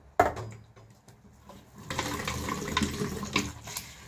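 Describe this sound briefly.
Water running in short spells, with scattered knocks and clatter of kitchen items being handled.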